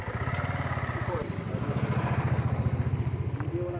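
A motor vehicle engine running close by with a fast, even pulse, a little louder around the middle, with voices faintly over it.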